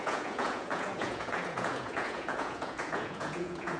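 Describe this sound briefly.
A crowd of people applauding.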